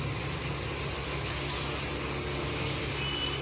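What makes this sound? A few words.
frying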